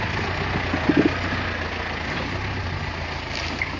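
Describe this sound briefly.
Toyota Land Cruiser 40-series hardtop engine running at low speed as the 4x4 crawls over a rocky trail.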